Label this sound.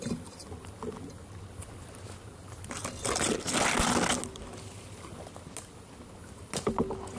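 stream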